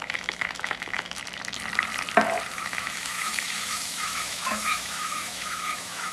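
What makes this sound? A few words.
frying butter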